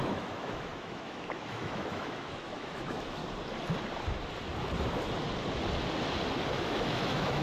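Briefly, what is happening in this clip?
River rapids rushing around a kayak's bow: a steady hiss of whitewater with wind buffeting the microphone.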